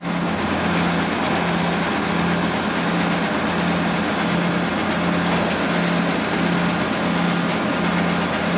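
BIG BITE tub grinder running, powered by a John Deere tractor, shredding a round hay bale in its turning tub: a steady rushing, grinding noise over the tractor engine's hum. The hum pulses a little more than once a second, and a short dropout opens the sound.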